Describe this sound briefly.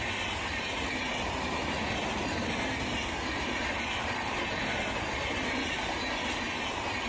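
Sealdah Rajdhani Express's LHB passenger coaches rolling past close by: a steady, even rumble of steel wheels running on the rails.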